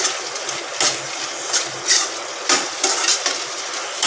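A spatula stirring and scraping an onion-tomato masala frying in a pan, with a steady sizzle. Short scrapes and knocks of the spatula against the pan come every half second to second.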